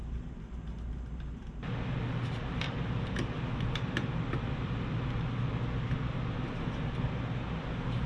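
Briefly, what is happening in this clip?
Scattered light clicks and taps of a small screwdriver and fingers working a fan and its connector inside a mini PC's metal case, over a steady low hum.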